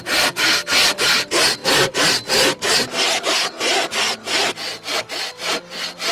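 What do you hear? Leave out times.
Hand sawing with a wooden frame saw cutting across a block of wood.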